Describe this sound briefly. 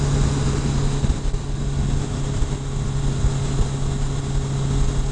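Kawasaki Concours ZG1000's inline-four engine running while riding at road speed, mixed with wind noise. The engine note changes a few times.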